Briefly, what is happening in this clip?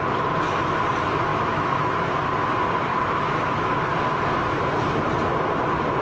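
Prague metro train running at speed, heard from inside the carriage: a loud, steady rumble of wheels and running gear on the rails.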